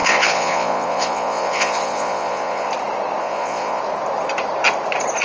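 Scattered snaps and crackles of azalea twigs and dry leaf litter as someone pushes through the bushes searching the ground, over a quiet outdoor background, with a brief high chirp near the end.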